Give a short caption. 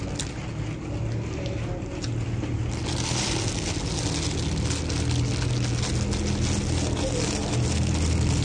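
Paper napkin crinkling in irregular bursts as food wrapped in it is handled, over a steady low background hum.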